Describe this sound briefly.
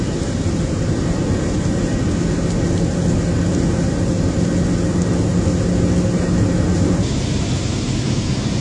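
Steady road noise inside a moving car on a wet highway: a low rumble of engine and tyres on wet road, with a faint hum that shifts in pitch now and then.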